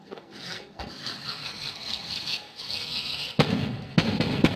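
Firecrackers going off: a sharp bang about a second in, then a hiss, then a rapid run of loud pops starting about three and a half seconds in.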